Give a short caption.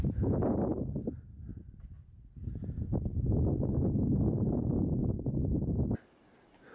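Low rumbling noise on the camera's own microphone.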